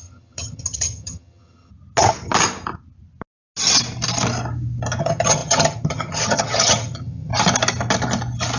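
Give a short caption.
Light metallic clinks and scrapes of hand tools and loose parts against a bicycle crankset's steel chainrings and chainring bolts.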